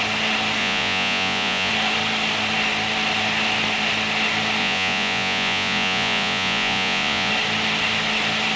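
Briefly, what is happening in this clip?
Steady background hum and hiss on an old film soundtrack.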